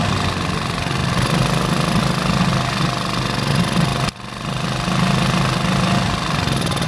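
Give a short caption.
A 154F 2.8 hp single-cylinder four-stroke generator engine running unevenly, stumbling and dipping several times as its choke is opened, and spitting back through the carburetor. This is the carburetor backfire and stall-off-choke of a fuel problem after long storage.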